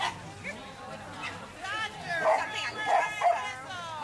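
Dog barking, three loud short barks in quick succession in the second half.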